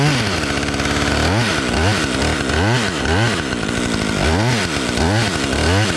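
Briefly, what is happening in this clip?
Top-handle chainsaw cutting into a tree trunk.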